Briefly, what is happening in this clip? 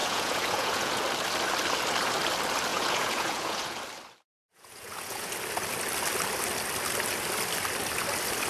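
Mountain stream flowing over rocks: a steady rush of water.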